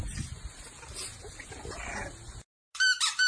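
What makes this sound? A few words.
squeak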